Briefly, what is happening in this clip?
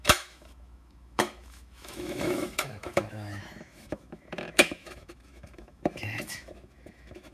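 Hard plastic containers being handled: several sharp, separate clicks and knocks as plastic boxes knock against each other and the floor, with low mumbled speech in between.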